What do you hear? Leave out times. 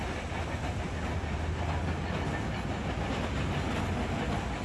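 Heritage electric trams running past on rails.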